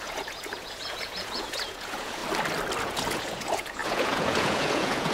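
Water splashing and sloshing as animals wade through a shallow river, getting louder about four seconds in as a herd of bison pushes through the water.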